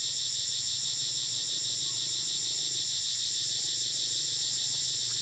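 A dense chorus of cicadas: a steady, high-pitched shrill drone that pulses rapidly.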